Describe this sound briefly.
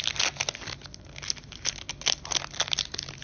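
Foil booster-pack wrapper crinkling in the hands and being torn open.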